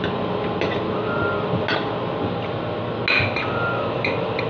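Metal spoon clinking against a plate of fried rice while scooping, a string of short sharp clinks, the loudest a little past three seconds in.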